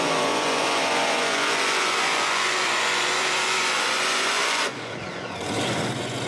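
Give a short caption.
Modified pulling tractor's two supercharged engines running at full throttle under load.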